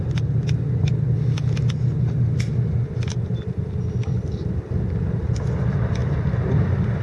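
Boat engine running steadily, a low drone with no change in pitch, with a few faint clicks scattered over it.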